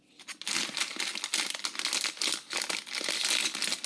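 Plastic snack-chip bag crinkling loudly as it is handled and pulled open at the top, a dense run of crackles starting about half a second in.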